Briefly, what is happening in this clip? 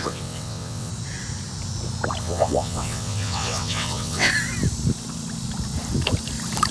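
A Great Dane with his muzzle in shallow pond water, lapping and mouthing at the water and grass: small irregular slurps and splashes. A steady low hum runs underneath.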